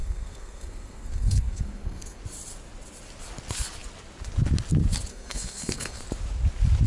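Wind buffeting an action camera's microphone in uneven low gusts. Brief rustles and clicks of handling come as the camera is swung about.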